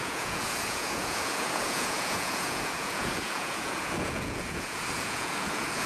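Wind buffeting the microphone over a rough sea, with a steady rush of waves breaking.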